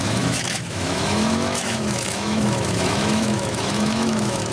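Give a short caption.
Engines of several full-size demolition derby cars running together at idle.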